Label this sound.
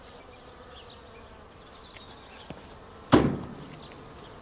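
car door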